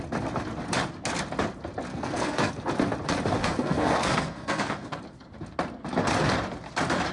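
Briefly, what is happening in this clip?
Cattle mooing as they come off a livestock lorry.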